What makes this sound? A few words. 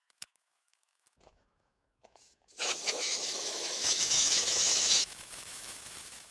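hose water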